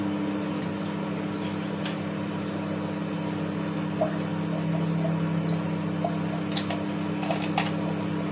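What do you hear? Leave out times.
Ayran poured from a plastic bottle into a glass jar of pork chunks: a faint liquid pour with a few small ticks, over a steady low hum.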